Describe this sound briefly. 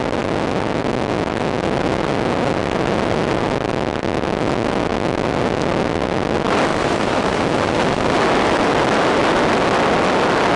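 Airflow rushing over the onboard camera of a Skywalker FPV radio-control plane in flight: a steady rush that grows gradually louder.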